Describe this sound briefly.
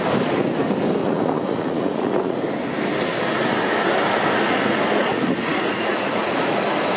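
Hong Kong double-decker electric tram running along its street tracks, heard from on board.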